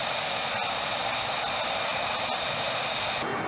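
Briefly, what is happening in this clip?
An F-35's Pratt & Whitney F135 jet engine running at ground idle: a loud, steady high-pitched whine over a rushing roar.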